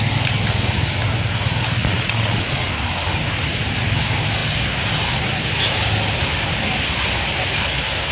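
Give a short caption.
Bristle paintbrush scrubbing a diesel-based wood treatment onto a rough timber plank in repeated back-and-forth strokes, a dry hissing scrape with short breaks between strokes.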